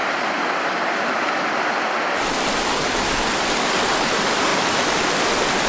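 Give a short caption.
Mountain creek rapids rushing steadily over boulders.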